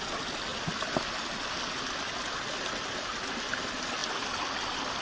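Small rocky mountain stream running and trickling over stones in a steady rush, with a couple of faint taps about a second in.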